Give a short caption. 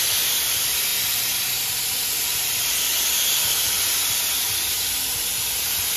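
3M Accuspray 16580 gravity-feed spray gun hissing steadily as compressed air atomises gelcoat.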